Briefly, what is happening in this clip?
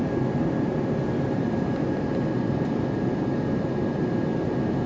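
Airliner cabin noise inside an Airbus A320-232 during its descent: the steady rush of air and the hum of its IAE V2500 turbofan engines, heard from a seat beside the wing, with a thin steady high tone running above it.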